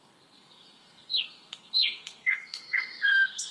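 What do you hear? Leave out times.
Thrush nightingale singing. It gives loud phrases of rapid repeated notes, each ending in a harsh rattling burst.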